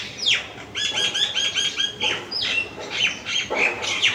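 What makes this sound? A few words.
parakeet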